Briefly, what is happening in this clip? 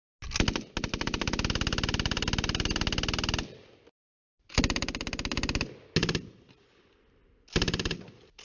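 A BSA-built Browning Mark II .303 aircraft machine gun firing in five long bursts of rapid fire, with short breaks between them. It is firing old hang-fire ammunition, which slows the gun's rate of fire.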